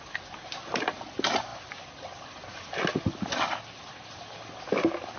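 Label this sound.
bamboo striking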